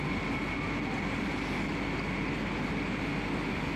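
Steady background noise of a large auditorium: an even hiss with a constant low hum.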